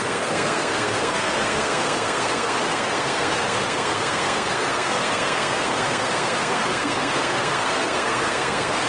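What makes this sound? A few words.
river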